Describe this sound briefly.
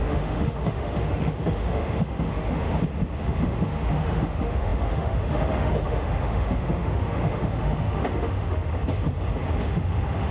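Passenger train running, heard from aboard: a steady loud rumble of the coach with the wheels clacking over the rails.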